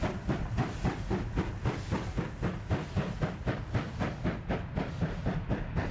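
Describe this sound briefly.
SJ class B steam locomotive No. 1323 starting away with a train.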